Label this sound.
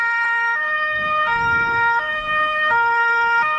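emergency siren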